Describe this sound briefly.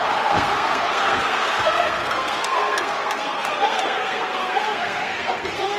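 Ringside crowd shouting and calling out, many voices overlapping, with occasional dull thuds as the bare-knuckle fighters trade blows.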